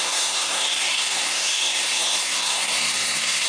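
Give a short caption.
ASCO air-fuel brazing torch burning with a steady hissing flame on a copper pipe joint.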